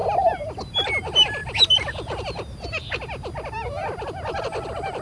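Prairie-chickens calling on a lek: a dense chorus of rapid clucking and cackling notes, with a few higher clear whistled notes about a second in.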